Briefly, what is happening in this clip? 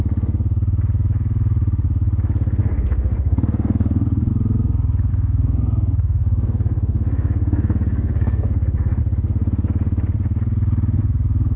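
Gator utility vehicle's engine running steadily while driving along a trail, with occasional clicks and rattles over it.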